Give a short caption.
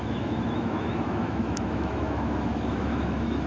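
Steady low diesel drone of a passing inland motor cargo vessel in a coupled convoy.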